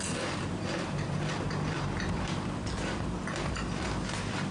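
A person chewing a crunchy chip topped with guacamole: a string of irregular crisp crunches.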